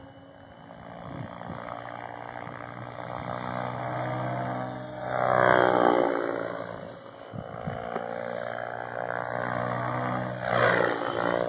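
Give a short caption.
Compass radio-controlled helicopter flying aerobatics, its rotor and drive whirring steadily. The whir swells louder.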